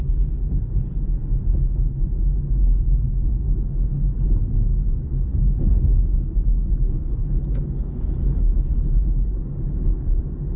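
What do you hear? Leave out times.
Car on the road.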